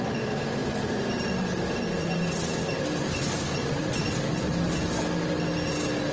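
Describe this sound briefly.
Inside a Volgabus 5270G2 LNG-fuelled city bus under way: a steady drone from the engine and drivetrain with whining tones over road noise.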